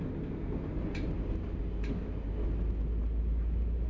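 Uerdinger VT 98 railbus running, heard from the front: a steady low diesel and running rumble, with sharp wheel clicks over the points about one and two seconds in. A deep drone grows stronger through the second half.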